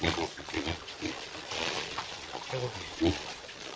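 Piglets grunting: a handful of short, separate grunts, the loudest near the end.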